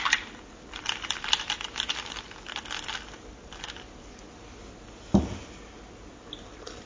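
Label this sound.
bottle pouring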